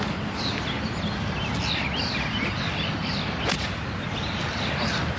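A single sharp crack of a golf club striking the ball about three seconds in, over steady outdoor background noise with small birds chirping.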